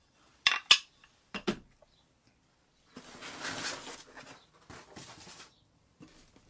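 Two sharp knocks of hard parts set down on a wooden workbench, with a third, softer knock about a second later. Then a burst of rustling as a foam packing sheet is pulled out of a cardboard box, with smaller rustles after.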